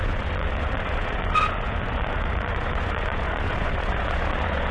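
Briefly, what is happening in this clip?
1970 Zetor 4511's 3.1-litre four-cylinder diesel engine running steadily under load while it pulls a mounted plough through the furrow.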